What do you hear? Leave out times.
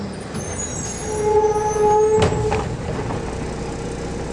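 Diesel engine of a McNeilus front-loader garbage truck with a Curotto Can automated arm, revving up repeatedly as the hydraulic arm lifts and empties curbside carts. Sharp clanks and bangs come as the carts are slammed and shaken.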